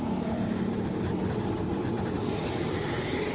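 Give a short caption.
Wind buffeting the microphone while riding fast along a road, a dense rumble with road and vehicle noise.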